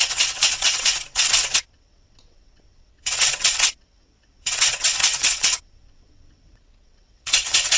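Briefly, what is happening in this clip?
Typewriter keys clattering in four rapid bursts with short pauses between them; the first and last bursts are the longest.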